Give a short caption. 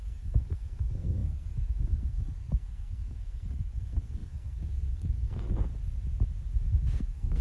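Uneven low rumble of wind buffeting a phone microphone, with a few light handling clicks.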